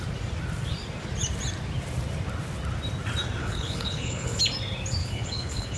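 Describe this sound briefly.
Small birds chirping and calling in short, scattered notes over a steady low rumble.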